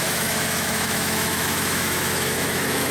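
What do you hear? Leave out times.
Cummins NTA-855-G2 turbocharged inline-six diesel of a 300 kW generator set running steadily at its governed 1800 rpm while carrying a load of about 385 amps on the output cables.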